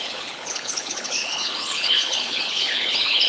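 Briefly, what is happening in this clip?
A dense chorus of many small songbirds chirping and twittering without pause, high-pitched, over a faint steady hiss.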